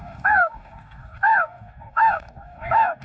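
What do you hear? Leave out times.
Snow goose calling.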